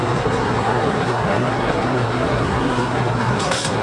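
A steady low hum over an even background noise, with a brief hiss near the end.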